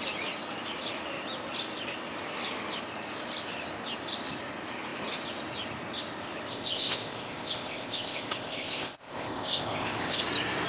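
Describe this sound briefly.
Outdoor ambience of small birds chirping, many short high chirps over a steady low background hiss.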